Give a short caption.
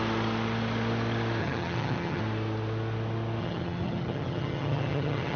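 Toro Grandstand MultiForce stand-on mower running steadily with its blades cutting grass. The engine note holds even.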